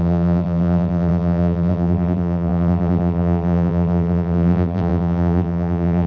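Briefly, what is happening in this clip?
International farm tractor engine running steadily under load while towing a wagon full of firewood logs.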